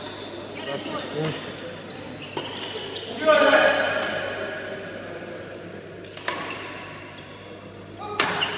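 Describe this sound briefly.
Badminton rally in a large hall: sharp racket strikes on the shuttlecock and shoe squeaks on the court floor, with echo.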